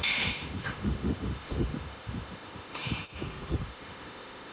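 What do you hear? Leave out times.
Young macaques giving short squeaky calls and brief falling coos several times, over soft knocks of plastic plates being set on a tiled floor.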